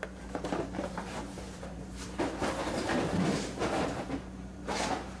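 Carded action-figure packages, cardboard backs with plastic blister bubbles, being handled and shuffled: a run of irregular crinkles, rustles and light knocks, loudest about two and a half to three and a half seconds in.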